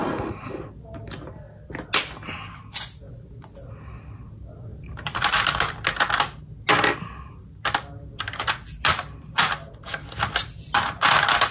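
Small clear plastic drill-storage containers filled with round resin diamond-painting drills, clicking and clattering as they are handled and set into a bead storage tray. Irregular sharp clicks, with a dense clatter about halfway through and more again near the end.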